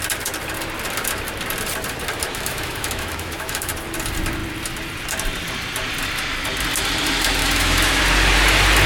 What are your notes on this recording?
Snow is melting. Water dripping from the gutter pipe. Few cars passing by through empty street.